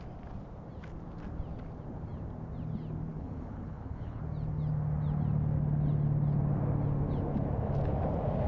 here comes the train! what luck! we're very close, it gets, very loud...headphone wearers! proposal to turn down the volume! then we drive thirty five feet to where we were headed and do what we planned on doing. eka sneezing at 5:08..... much freeway traffic noises ...post malone...selah.